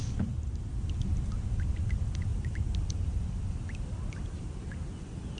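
Low wind rumble on the microphone, with scattered small plinks of water dripping from a resting kayak paddle blade into calm water.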